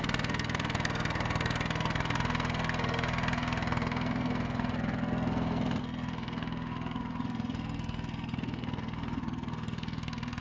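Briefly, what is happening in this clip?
Single-cylinder diesel engine of a two-wheel walking tractor running steadily under load as it pulls a loaded trailer through mud.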